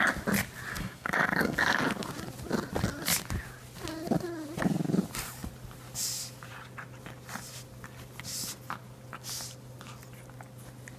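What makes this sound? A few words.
dog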